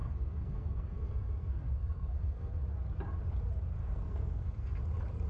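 Case steam traction engine running as it drives slowly toward the listener, with a steady low rumble.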